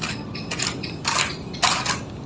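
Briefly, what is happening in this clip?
Small pieces of cut-up CD being handled and sorted: a run of light plastic clicks and rustles.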